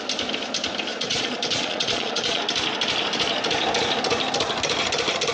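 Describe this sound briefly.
Stationary single-cylinder diesel engine with twin flywheels running steadily, driving a well water pump, with an even rhythmic chug of knocks.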